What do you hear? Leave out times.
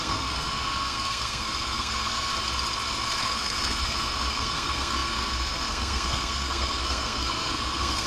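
Lance Havana Classic 125 scooter's small four-stroke single-cylinder engine running at a steady cruise, mixed with wind and road noise on the handlebar-mounted microphone.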